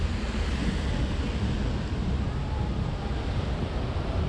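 Rushing, churning water around a river-rapids ride raft, with wind buffeting the microphone: a loud, steady rush.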